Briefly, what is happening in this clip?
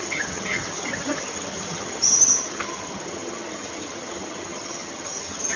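Steady high-pitched drone of forest insects, with short bursts of rapid chirping now and then and three brief, louder high calls scattered through it.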